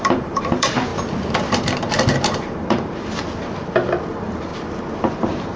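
Scattered light clicks and taps at irregular intervals from handling at a sewing machine, as fabric and a quilted strip are set under the presser foot before stitching.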